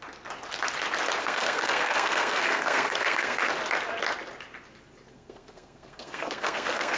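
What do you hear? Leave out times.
Audience applauding in two rounds.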